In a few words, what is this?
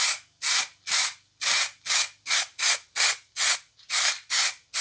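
spray paint can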